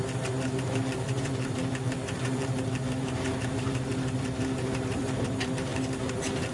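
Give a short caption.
Cab noise of an FS E.636 electric locomotive under way: a steady, unchanging hum from the locomotive's electrical machinery over the running noise of the wheels on the rails.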